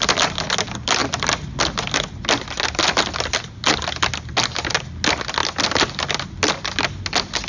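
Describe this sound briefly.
A group of tap dancers' tap shoes striking wooden boards laid on a sidewalk, dancing the Shim Sham together.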